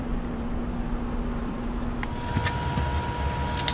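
Clams simmering in a stainless sauté pan: a quiet steady hiss over a low hum. A little over two seconds in the background changes, and a few sharp clicks of a metal utensil against a pasta bowl follow.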